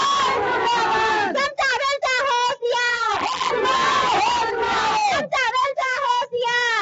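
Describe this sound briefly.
A group of women chanting protest slogans together, very loud and close. Short rapid syllables alternate with long drawn-out shouted phrases in a repeating rhythm.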